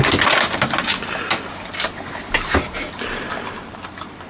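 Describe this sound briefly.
A dog rummaging with its muzzle in a foil-lined plastic snack bag, the bag crinkling and rustling with sharp crackly ticks.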